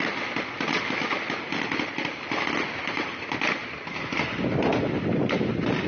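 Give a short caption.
Sustained gunfire.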